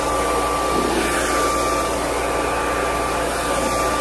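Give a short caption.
Handheld hair dryer blowing steadily, with a high steady motor whine over the rush of air.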